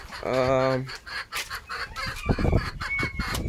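Backyard chickens clucking, with one short wavering call about half a second in. Wind rumbles on the microphone, and a few sharp wooden knocks near the end come from a wooden gate being handled.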